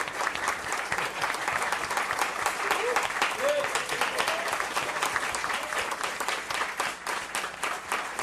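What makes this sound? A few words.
applause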